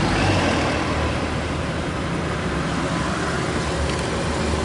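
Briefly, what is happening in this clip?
Road traffic outdoors.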